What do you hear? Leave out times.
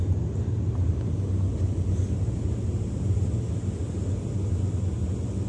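Steady low outdoor rumble with a faint hiss above it and no distinct events.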